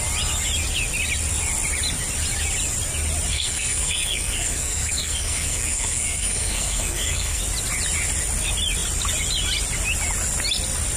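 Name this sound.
birds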